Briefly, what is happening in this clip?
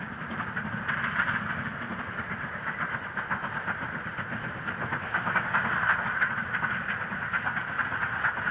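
Narrow-gauge steam locomotive working a train, its exhaust beating steadily.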